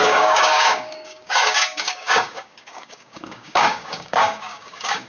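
A scrap metal exhaust part, used as a wheel chock, scraping across a concrete floor with a ringing tone for about a second, then knocking about six times as it is kicked in against the tyre.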